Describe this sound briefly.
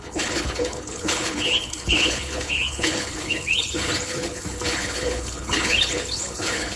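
Water from a miniature hand pump trickling and splashing through a thin tube into a small plastic basin as the pump handle is worked. Short high chirps come and go throughout.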